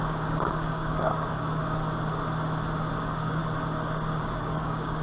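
Steady low electrical hum with a hiss, and a single sharp click a little over half a second in, followed by a fainter tick.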